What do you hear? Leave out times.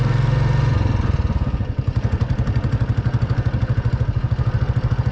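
Royal Enfield Bullet's single-cylinder engine running under way.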